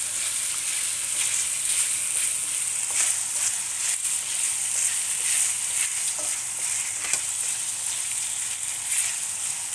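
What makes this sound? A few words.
frying food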